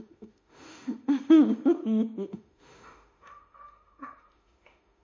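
A woman laughing: quick pulsed laughs, then a louder wavering, high laugh with breathy gasps, trailing off into faint breaths and dying away about four and a half seconds in.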